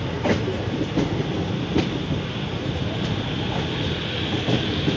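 Passenger train coaches running on the track: a steady rumble with scattered sharp clicks of the wheels over the rails, heard from an open coach doorway.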